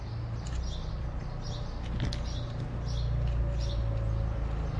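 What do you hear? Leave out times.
Cats chewing dry kibble close up.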